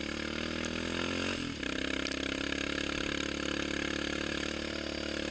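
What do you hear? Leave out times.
Yamaha Raptor 700R quad's single-cylinder four-stroke engine pulling under throttle.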